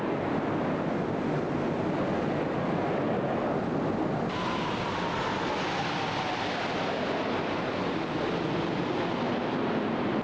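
Jet aircraft passing overhead, a loud, steady engine noise. About halfway through it suddenly becomes brighter and a whine falls steadily in pitch as the jet goes by.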